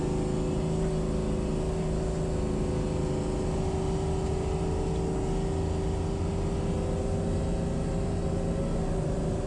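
The supercharged 4.6-litre DOHC V8 of a 2003 Ford Mustang Mach 1 running steadily while the car drives under light load. The pitch rises slowly, then drops a little near the end.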